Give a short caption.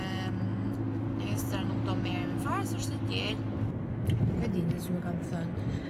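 A woman talking over the steady low hum of a car's engine and road noise inside the cabin.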